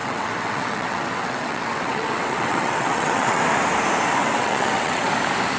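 Steady road-traffic noise: a car's engine and tyres, swelling slightly from about two and a half seconds in as it draws nearer.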